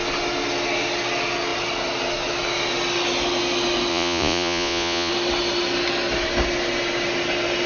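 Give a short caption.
Lydsto W2 robot vacuum cleaning across bath rugs and tile floor.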